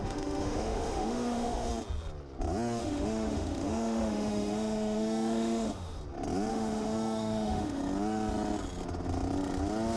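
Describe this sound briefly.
Small dirt bike engine revving up and falling back again and again as the rider works the throttle and gears.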